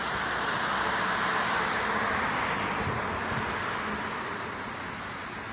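Road traffic noise from passing cars, swelling to a peak about one and a half to two and a half seconds in and then slowly fading.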